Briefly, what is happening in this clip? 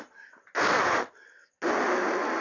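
A man blowing hard, right into the microphone, in four loud puffs of breath, each a rushing blast.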